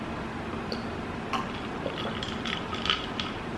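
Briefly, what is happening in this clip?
Close-miked wet mouth sounds of eating and drinking.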